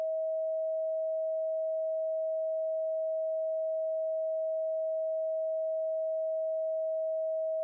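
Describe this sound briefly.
A steady 639 Hz pure sine tone, one unchanging pitch with no overtones, held throughout.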